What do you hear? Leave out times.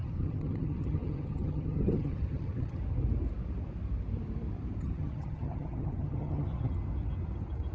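Road traffic at a busy city intersection: a steady rumble of cars idling and passing.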